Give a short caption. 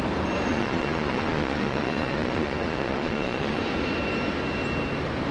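Freight train's cars rolling away down the track, a steady rumble slowly fading as it recedes, with a faint high tone coming and going.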